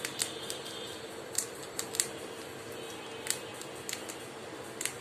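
Pet rat chewing a small piece of crunchy food held in its front paws: irregular sharp crunching clicks, a few at a time, over a steady background hum.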